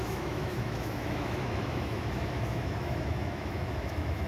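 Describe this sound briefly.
MTR Island Line M-Train running, heard from inside the passenger car: a loud, steady rumble from the wheels and running gear.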